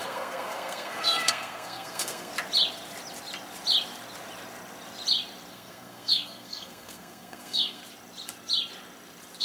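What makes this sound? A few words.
parrot wings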